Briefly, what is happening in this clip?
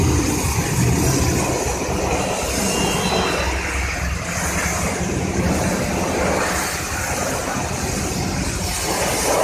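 High-pressure water jet from a Kärcher HD 6/15-4 Classic pressure washer hissing steadily as it strikes a car's wheel and bodywork.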